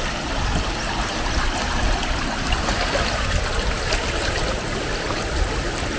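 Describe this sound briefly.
Water rushing steadily down a narrow stone-walled channel, rippling over its stony bed.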